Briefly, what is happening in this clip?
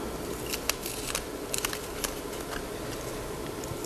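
Masking tape being peeled off the edges of watercolour paper: an irregular crackling rip with scattered small clicks as the tape lifts away.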